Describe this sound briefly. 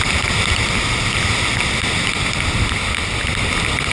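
Rough sea heard from a spray-wet action camera riding low on the water: a steady wash of water with frequent sharp ticks and knocks.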